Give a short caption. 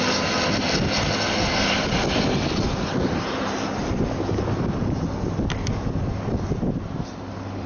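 A steady engine drone with a low hum, mixed with wind noise on the microphone.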